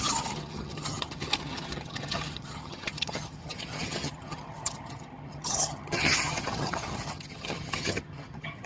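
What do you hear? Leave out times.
Chips dipped in a creamy dip, bitten and chewed close to the microphone.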